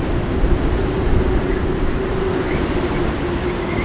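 Breeze buffeting the microphone in uneven gusts, over a steady distant engine hum.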